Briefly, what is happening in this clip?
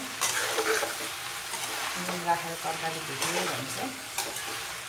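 Mixed vegetables sizzling as they fry in an aluminium kadai, dry-fried in oil without water.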